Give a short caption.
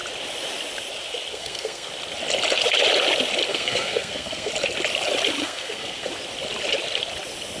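Small waves lapping and splashing against shore rocks, faint.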